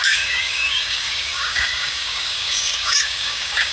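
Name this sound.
heron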